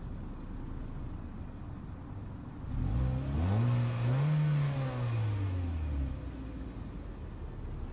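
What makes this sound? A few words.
car engine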